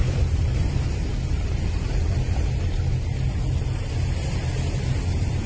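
Steady wind noise rumbling on the microphone aboard a boat at sea, with no distinct events.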